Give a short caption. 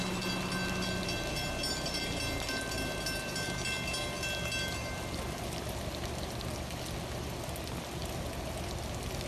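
Steady hiss of rain falling.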